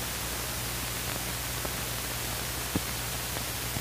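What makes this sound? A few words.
film hiss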